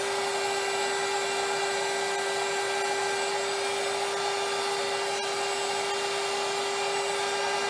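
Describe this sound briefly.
Handheld craft heat gun running steadily, its fan blowing hot air with a constant hum, as it melts embossing powder on raised lettering.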